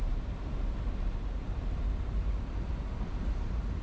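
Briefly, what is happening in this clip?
Steady low rumble inside the cab of a 2024 Ford F-350 Super Duty cruising on the highway: road and tyre noise mixed with its 7.3-litre gas V8 running.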